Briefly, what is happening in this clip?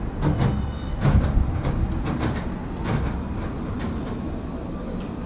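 A steady low rumble with a run of sharp clicks and knocks.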